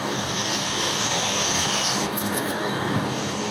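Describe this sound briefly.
Machine tools working steel crankshaft parts, a steady mechanical din with high squealing tones.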